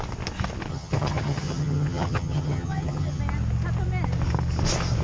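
Giant inflatable bubble ball being pushed over grass, with scattered knocks and rustles from its plastic shell. A steady low rumble starts about a second in, with faint voices over it.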